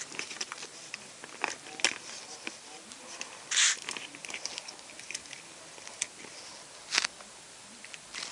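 Slime being squeezed and kneaded by hand: faint, irregular little clicks and pops as it squishes. A short hiss comes about three and a half seconds in.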